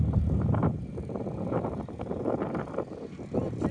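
Can-Am side-by-side off-road vehicle engines running, a low rumble that is loudest in the first second and then carries on steadily.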